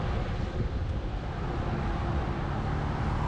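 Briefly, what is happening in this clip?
Wind rumble on a bicycle-mounted GoPro's microphone while riding, over road traffic noise; passing vehicles swell up a few times.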